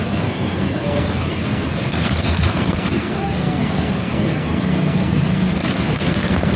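Young zebra doves (Bangkok perkutut) flapping their wings in a wire cage. There is a short flurry of wingbeats about two seconds in and a longer run of flapping near the end.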